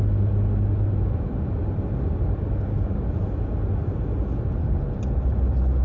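Steady low road rumble and engine hum heard from inside a moving car. The hum drops out about one and a half seconds in, and a deeper hum comes in near the end.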